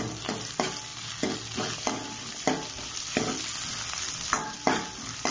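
Shallots and garlic frying in hot oil with cumin seeds in an aluminium kadai: a steady sizzle, with a steel ladle scraping and clicking against the pan at irregular intervals as it stirs them.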